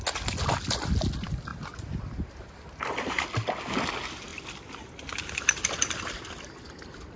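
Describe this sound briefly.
Sloshing and splashing in shallow water, in a few uneven bouts.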